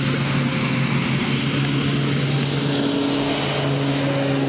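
Twin-turboprop RAF Beechcraft King Air rolling on the runway, its propellers droning with a steady low tone over a wide hiss of engine noise.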